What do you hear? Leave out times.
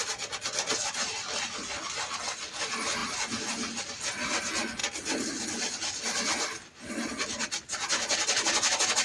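Silvertip badger shaving brush swirling lather across the face, a continuous wet rubbing close to the microphone.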